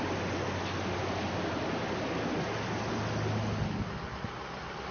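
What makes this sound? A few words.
floodwater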